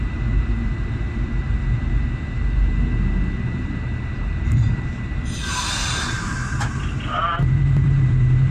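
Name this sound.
diesel locomotive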